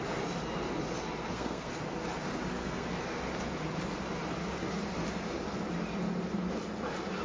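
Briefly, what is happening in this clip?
Hong Kong double-decker electric tram running on street track, heard from on board: a steady rumble and rattle of the car and its wheels on the rails.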